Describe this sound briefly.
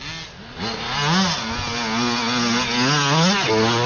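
Youth dirt bike engines revving as several bikes ride past in turn.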